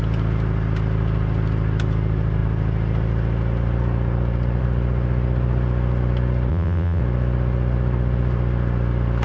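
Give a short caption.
Subaru WRX STI's turbocharged 2.0-litre flat-four engine running steadily at low revs as the car drives slowly, heard from inside the cabin with road noise.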